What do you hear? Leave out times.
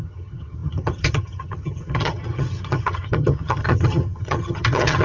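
Battery cables being pulled and fed along a channel under a boat's deck: irregular scraping, rustling and knocks of the cable and hands against the hull, over a low hum.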